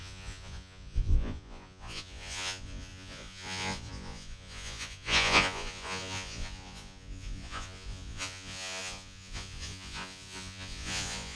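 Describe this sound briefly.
Dry rustling and crackling of leaf litter and brush being moved through and handled.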